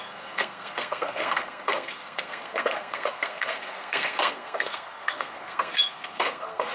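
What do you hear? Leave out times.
Irregular metallic clinks and knocks as a charcoal barbecue grill is worked by hand, a few of them ringing briefly.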